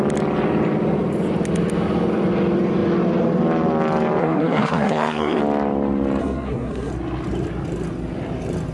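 Two North American AT-6D Texans' Pratt & Whitney R-1340 radial engines and propellers running hard overhead through an aerobatic manoeuvre. The engine notes slide up and down against each other in the middle, and the sound gets somewhat quieter about six seconds in.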